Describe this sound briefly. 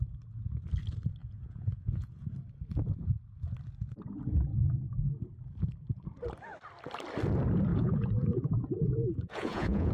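Pool water heard through a microphone held underwater: muffled sloshing and gurgling over a low rumble.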